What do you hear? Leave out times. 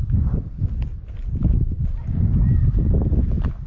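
Footsteps on hardened lava rock, an irregular series of short scuffs and clicks, over a heavy low rumble of wind on the microphone.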